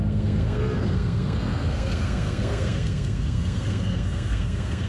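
ATV engine running steadily on a trail ride, its revs rising and falling a little in the first few seconds.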